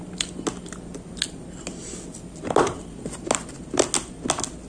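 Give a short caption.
Uncooked rice grains being chewed, a close, irregular run of small sharp crunches and clicks.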